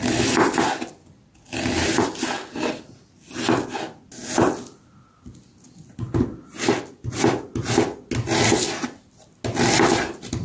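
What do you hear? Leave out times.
Kitchen knife slicing an onion on a wooden cutting board.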